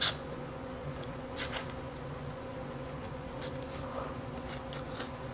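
Close-up eating sounds: scattered crisp bites, crunches and mouth clicks as a piece of deep-fried catfish is bitten and chewed, the loudest crunch a little under one and a half seconds in.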